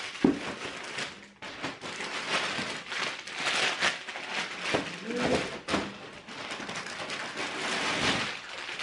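Plastic bags of frozen food and shopping bags rustling and crinkling as groceries are handled and pulled out, with a sharp knock about half a second in.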